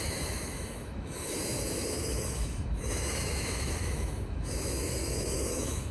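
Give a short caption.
People doing Wim Hof Method power breathing together.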